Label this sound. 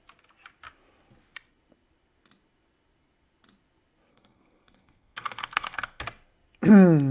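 keyboard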